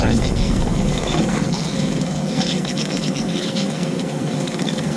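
Soft squeaks and light scratching of monofilament fishing line and a topwater lure being handled in the fingers while a loop knot is tied, over a steady faint hum.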